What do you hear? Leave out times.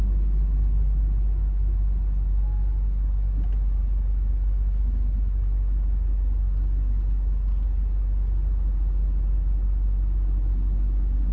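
Tofaş car's four-cylinder engine running through a loud aftermarket Konya-style exhaust, heard from inside the cabin.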